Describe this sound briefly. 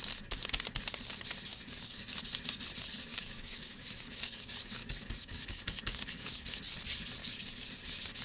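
A stick of red pastel rubbed rapidly back and forth over a sheet of paper, making a steady dry scratching.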